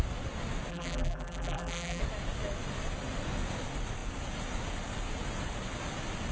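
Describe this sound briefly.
Rough sea surf churning and breaking against rocks, a steady rushing roar of water, with wind buffeting the microphone.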